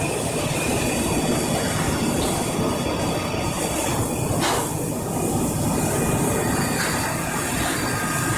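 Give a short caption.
Industrial jujube washing line running: wash water churning and hissing as air bubbles through it around the dates, over a steady mechanical drone from the machine and its mesh conveyor. There are a couple of brief knocks.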